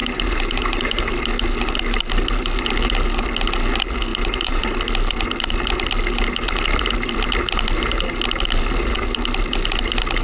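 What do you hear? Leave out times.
Vibrating noise from a GoPro camera tied to a moving bicycle with a shoelace: a constant rapid rattle of the camera against its loose mount as the bike rolls over the road.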